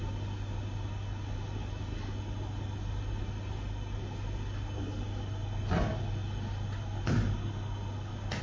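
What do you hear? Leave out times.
Steady low hum of bakery machinery.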